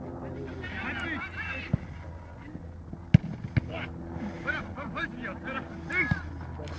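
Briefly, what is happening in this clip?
Distant shouts and calls of players and onlookers across a football pitch, with a few sharp thuds of the ball being kicked.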